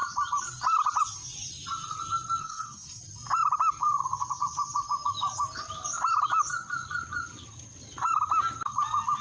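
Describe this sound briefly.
Male zebra dove (perkutut) singing.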